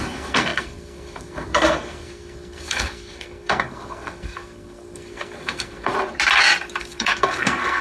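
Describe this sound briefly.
A cooking utensil scraping and clinking against a skillet and a cooking pot as cooked shrimp are spooned from the pan into a pot of pesto tortellini and stirred in, with irregular knocks and clanks throughout.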